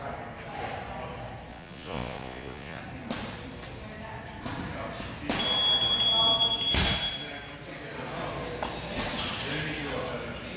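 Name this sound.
thud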